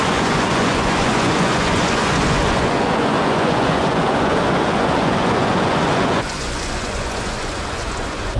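Heavy rain pouring onto a paved street, a dense steady rush of downpour. About two-thirds of the way through it cuts abruptly to quieter, lighter rain.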